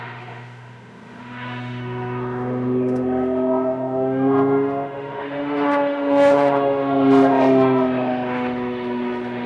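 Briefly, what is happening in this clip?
Extra 330 aerobatic plane's six-cylinder propeller engine droning through aerobatic manoeuvres.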